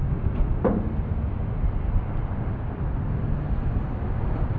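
Steady low outdoor rumble, with two light knocks near the start from a man handling a touring motorcycle loaded in a pickup bed.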